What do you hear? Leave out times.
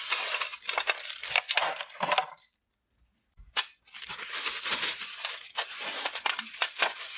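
Crisp baked honey stick biscuits clattering against each other and the clear plastic box as they are tipped in: dry, irregular clicking and rattling in bouts separated by short pauses.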